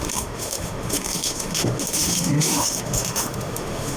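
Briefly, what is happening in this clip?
Hands turning over and gripping a plastic-wrapped cardboard box: quiet, scattered rustles, taps and light scrapes.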